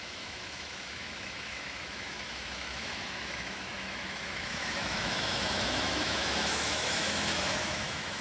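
Rear-loader recycling truck's diesel engine running and growing louder as the truck backs in close. About six and a half seconds in, a hiss of air brakes lasts a little over a second.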